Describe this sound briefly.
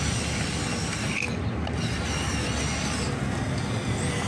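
Radio-controlled Komatsu PC1250 model excavator working: its small electric motors and gearboxes whine, wavering in pitch as the boom, arm and bucket move. Scattered clicks and ticks run throughout.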